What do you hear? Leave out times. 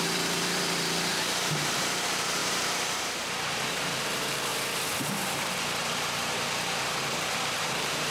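Hakki Pilke Raven 33 firewood processor working under power, with the steady rush of a dust blower drawing sawdust from its saw chute.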